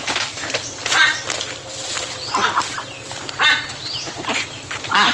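Chickens clucking in the yard: several short calls, one about every second.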